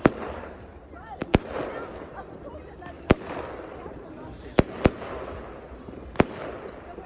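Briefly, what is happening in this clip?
Aerial fireworks going off overhead.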